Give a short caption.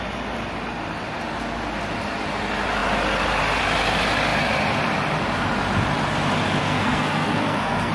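Road traffic.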